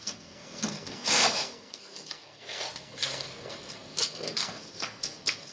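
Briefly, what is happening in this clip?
Steel bricklaying trowel clinking and scraping against mortar and hollow clay bricks, with irregular sharp taps as bricks are set in place.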